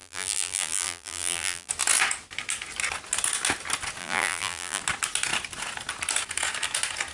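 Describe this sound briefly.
Printed card pieces of a 3D paper puzzle stadium model being handled and pressed together by fingers.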